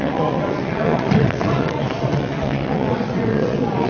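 Indistinct chatter of spectators' voices in a gym, with a single thump about one and a half seconds in.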